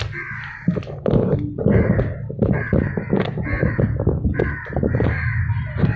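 Sharp crackles and knocks of plastic and gloved hands handling an oyster mushroom substrate block, with a bird calling repeatedly in short harsh bursts in the background.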